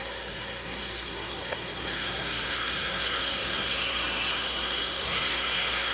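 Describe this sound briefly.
SawStop table saw running and ripping 3/4-inch plywood into strips, several passes in a row. Its steady whine swells and eases as each cut goes through.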